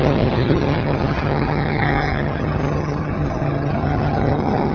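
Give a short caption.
Go-kart engine running at speed, heavily buffeted by wind on the microphone.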